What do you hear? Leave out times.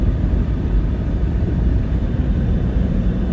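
Toyota Land Cruiser 100 cruising in fifth gear at highway speed, heard from inside the cabin: a steady engine drone mixed with road and wind noise.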